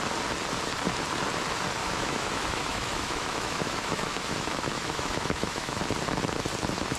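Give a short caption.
Heavy monsoon rain falling steadily: a dense, even hiss with many separate close drop hits.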